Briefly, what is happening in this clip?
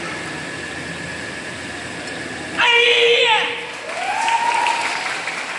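A karate kiai.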